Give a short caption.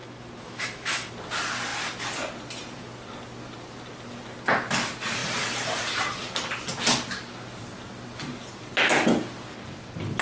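Metal kitchen tools and knives clinking and knocking against a table and a wooden cutting board, with short stretches of scraping between.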